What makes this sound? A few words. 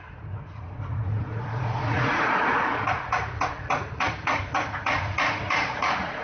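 hammer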